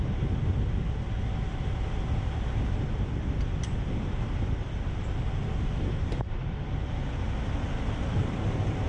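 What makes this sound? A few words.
truck engine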